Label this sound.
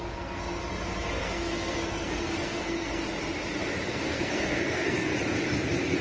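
freight train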